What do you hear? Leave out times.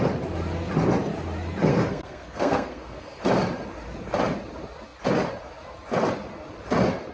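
Heavy construction machinery running with a steady whine that wavers and glides in pitch.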